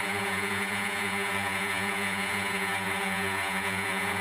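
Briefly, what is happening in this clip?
Quadcopter's electric brushless motors and propellers running in flight, a steady multi-tone buzz heard close up from a camera on the airframe.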